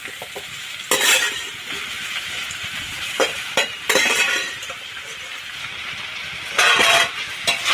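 Spiced jackfruit and fried potatoes sizzling steadily in a metal kadai. A metal slotted spoon scrapes and clinks against the pans now and then as the potatoes are scooped in and then stirred, with a longer burst of scraping about six and a half seconds in.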